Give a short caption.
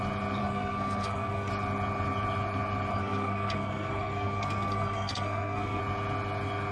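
Peugeot Outillage XXL drill press running with a steady hum of several fixed tones as its bit bores into a block of wood, not straining under the cut, with a few light ticks.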